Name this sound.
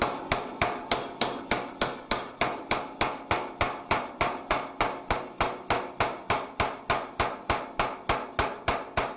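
power hammer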